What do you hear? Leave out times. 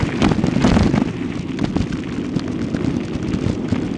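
Heavy wind rumble buffeting the microphone while moving fast along a gravel road, with many crackles and knocks from gravel under the wheels and handling of the camera.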